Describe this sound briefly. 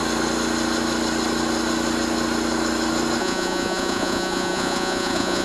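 Bandsaw mill's engine running steadily under load as its band blade saws through a 48-inch maple log.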